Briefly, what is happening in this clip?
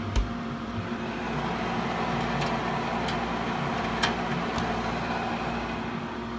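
Refrigeration unit of a Monster-branded CTM-026-3E commercial display fridge running with a steady hum, its compressor noise described as extremely loud.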